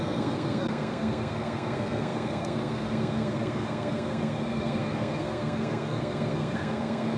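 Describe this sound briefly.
Steady mechanical hum with several held tones, unchanging throughout, with a few faint clicks.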